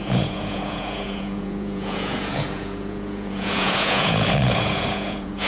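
A man breathing slowly and heavily while lying unconscious, about four loud breaths in and out, over a steady low electrical hum.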